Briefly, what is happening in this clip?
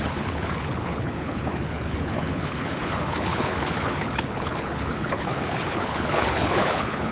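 Gentle waves lapping at the water's edge over a steady low hiss and hum.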